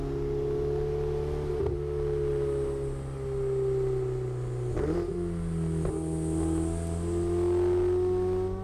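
Ferrari 488 Spider's twin-turbo V8 engine and exhaust, running loudly under way at fairly steady engine speed, with a short break and a change in pitch about four and a half seconds in, as at a gear change.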